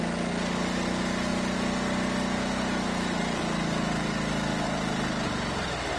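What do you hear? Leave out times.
Kohler CV15S single-cylinder engine on a riding mower running just after starting on a newly fitted carburetor.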